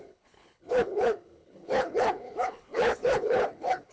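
A man imitating a dog, barking 'bow-wow' with his voice in quick bursts of two to four barks.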